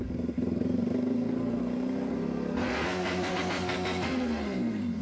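Motorcycle engine running at steady high revs. About three seconds in it grows louder and brighter, and its pitch slides down over the next two seconds.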